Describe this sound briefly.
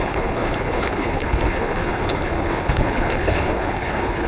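Computer keyboard typing.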